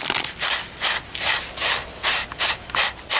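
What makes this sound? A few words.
groundbait and water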